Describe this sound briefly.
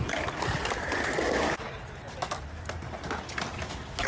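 Skateboards on concrete: wheels rolling, with a series of sharp clacks as boards are popped, hit the ground and land.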